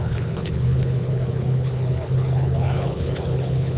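A steady low hum of a running motor, with faint voices in the background.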